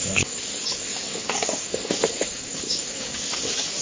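Steady high-pitched insect buzzing from the surrounding forest, with a few faint scattered clicks.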